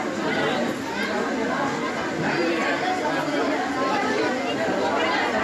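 Hubbub of many children chattering and talking over one another, with no single voice standing out.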